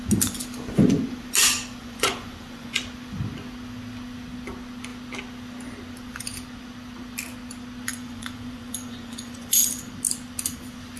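Small sharp metal clicks of steel tweezers working in a dimple lock cylinder, picking out its driver pins, heard partly through a contact mic on the lock. The clicks come in two scattered clusters, one in the first few seconds and another near the end, with a quiet stretch between them. A faint steady low hum runs underneath.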